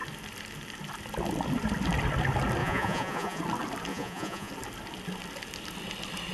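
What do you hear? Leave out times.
A scuba diver breathing through a regulator underwater.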